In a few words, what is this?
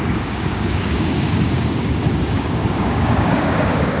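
surf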